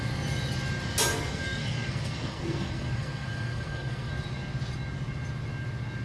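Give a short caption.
Freight train of lumber-loaded flatcars rolling past, its wheels rumbling with a steady high-pitched squeal.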